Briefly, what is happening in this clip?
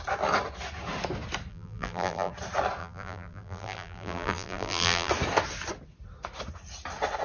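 Pages of a spiral-bound paper sketchbook being turned and handled: a run of short, irregular papery rustles and scrapes.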